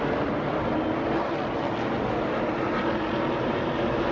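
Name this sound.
race cars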